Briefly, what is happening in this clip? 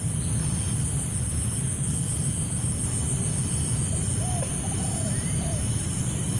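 Steady high-pitched chorus of insects over a low rumble.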